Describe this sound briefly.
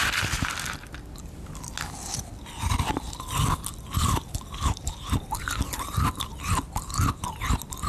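Close-miked crunching and chewing of frozen bead ice cream, eaten by the spoonful: bursts of sharp, crisp cracks with short pauses between mouthfuls.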